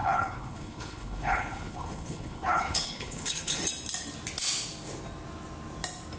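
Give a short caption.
Spoons and forks clinking against ceramic plates and bowls during a meal.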